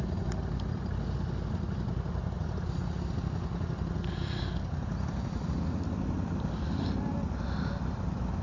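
ATV engine running under way on a trail, a steady low rumble with a few light knocks.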